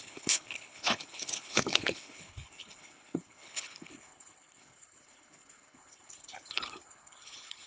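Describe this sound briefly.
Grass blades and leafy stalks rustling and snapping as someone pushes through dense riverbank vegetation, with many sharp clicks and crackles.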